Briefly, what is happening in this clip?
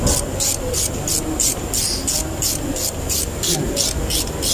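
Ratchet wrench worked back and forth, tightening a bolt on the timing chain guide tensioner of a GMC 5.3 L V8 block.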